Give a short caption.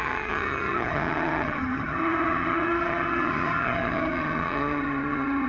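2008 Yamaha R6's inline-four engine at racing speed, heard from on board the bike.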